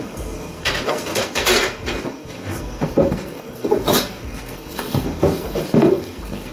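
Dishwashing clatter at a stainless steel sink: a plastic basin knocks against the sink several times at irregular intervals, with short splashes of running tap water.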